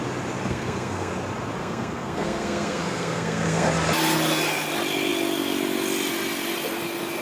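Steady engine hum of motor vehicles in the background, its pitch changing abruptly about three and a half seconds in.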